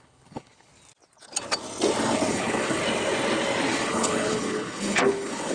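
Small gas engine of a Yardmax YD4103 power wheelbarrow running steadily, starting about a second in, with a sharp clunk near the end.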